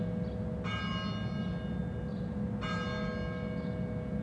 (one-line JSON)
{"title": "paris, chapelle sainte-marie, clock bell", "date": "2009-12-12 12:57:00", "description": "the hour clock of the church, recorded on the street. In the background a sonoric constant traffic noise\ninternational cityscapes - social ambiences and topographic field recordings", "latitude": "48.86", "longitude": "2.36", "altitude": "44", "timezone": "Europe/Berlin"}